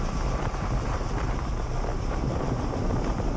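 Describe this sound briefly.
Enduro motorcycle engine running as the bike rides along, with heavy wind noise on the microphone.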